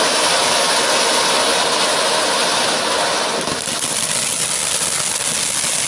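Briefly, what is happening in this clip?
Iron Man Fireworks '5 Minute Safari' ground fountain burning with a continuous hissing spray of sparks.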